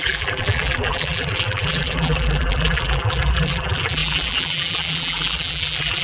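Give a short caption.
Whole scored fish frying in hot oil in a metal pan, with a steady dense sizzle.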